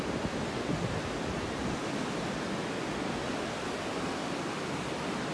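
Steady rushing hiss of ocean surf, with light wind on the microphone.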